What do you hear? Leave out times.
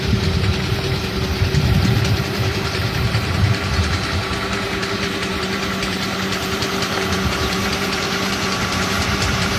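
A motor running steadily, giving a constant low hum with a held tone.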